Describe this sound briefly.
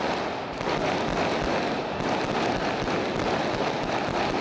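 Aerial fireworks going off overhead in a dense, unbroken barrage of bursts and crackling, loud and steady throughout.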